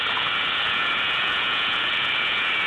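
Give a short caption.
ATV engine running steadily under way, loud and unbroken, heard from on board the machine.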